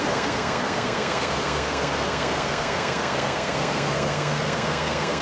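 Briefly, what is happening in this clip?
Swollen, fast-flowing Danube floodwater rushing and churning past a moored pontoon and ship's hull: a steady, dense hiss of water.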